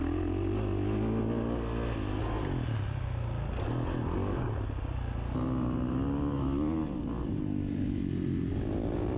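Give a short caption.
Dirt bike engine being ridden hard around a motocross track, revving up and dropping off again and again, its pitch climbing and falling with each burst of throttle.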